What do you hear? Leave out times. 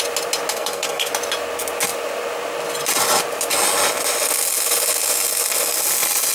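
A copper-to-aluminium wire twist overloaded with heavy current.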